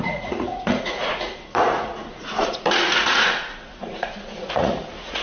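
Hard plastic bucket and its snap-on lid knocking and clattering on a wooden tabletop as a baby macaque handles them, with about five separate sharp knocks and a longer rustling scrape about two and a half seconds in.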